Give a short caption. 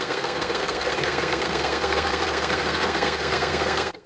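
Janome 1 Step 2319S sewing machine stitching a seam.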